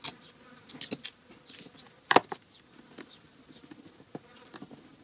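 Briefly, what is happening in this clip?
Scattered light clicks and taps of small metal parts being handled: the float bowl being fitted back onto a quad bike's carburettor.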